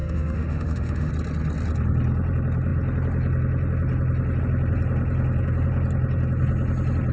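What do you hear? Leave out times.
Car interior noise while driving on a dirt road: a steady low drone of engine and tyres.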